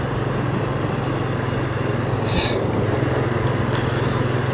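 Steady sound of riding a motorcycle: a constant low engine hum under road and wind noise.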